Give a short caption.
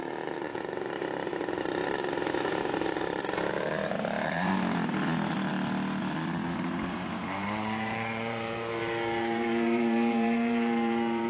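O.S. GT55 55cc single-cylinder two-stroke gasoline engine spinning the propeller of a giant-scale RC biplane in flight.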